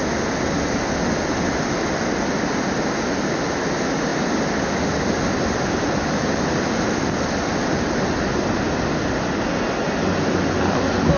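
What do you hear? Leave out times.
Whitewater rapid in full flow: a steady, loud rush of water pouring over rocks.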